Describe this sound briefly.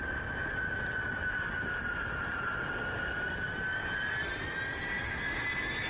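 Ilyushin Il-76 freighter's four Soloviev D-30KP turbofans whining loudly during its landing, a high screaming tone over a steady jet rumble.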